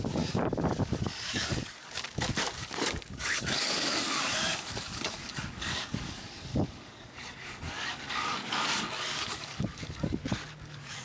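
Electric Traxxas E-Maxx RC monster truck driving: motor, drivetrain and tyre noise, with a stretch of steady hiss and many short knocks as it runs over pavement, then scrabbles up a pile of wood chips near the end.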